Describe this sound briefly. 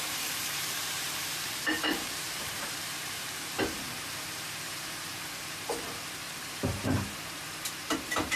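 Onion and bacon gravy sizzling in a hot frying pan just after beef stock is poured in.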